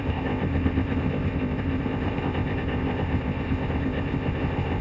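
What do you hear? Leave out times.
A quadcopter's electric motors and propellers running steadily in flight, a loud multi-toned hum whose pitch rises and falls in slow waves as the throttle is adjusted.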